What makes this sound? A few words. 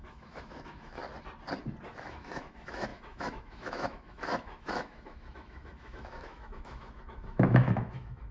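dog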